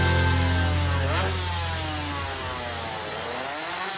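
Stripped-down drag motorcycle's small, high-revving engine blipped repeatedly at the start line, its pitch sweeping up and falling back in quick rises, with sharp blips about one and a half seconds in, near four seconds and near the end.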